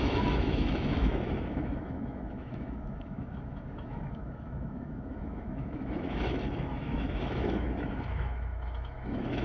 Vėžpievio g., Ringaudai, Lithuania - Street name sign in strong wind
4 contact microphone composite recording of a street sign. Strong wind is blowing against the metal plates, causing violent turbulent noises, with underlying resonant tone and noises from passing cars.